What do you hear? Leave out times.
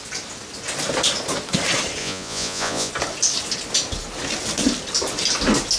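Irregular footsteps and scrapes on wet chalk rubble and timber, with water dripping and trickling in the tunnel.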